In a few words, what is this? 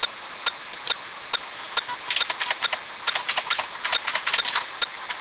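keyboard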